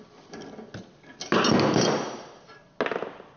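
Metal hand tools and rusted steel parts clinking and clattering on the workbench as they are handled, with one loud, ringing clatter about one and a half seconds in and a few lighter knocks after it.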